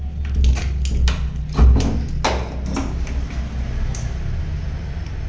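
Metal barrel bolt on a door being slid open: a quick run of sharp metallic clicks and knocks in the first three seconds, loudest about two seconds in, over a low rumble.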